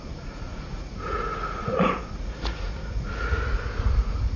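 A person's drawn-out breath or vocal sounds: two steady high tones about a second each, with a sharp snap, like fingers snapped, about two seconds in.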